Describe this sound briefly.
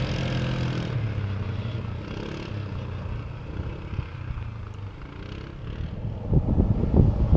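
Racing ATVs passing close by one after another, their engines revving hard and fading away.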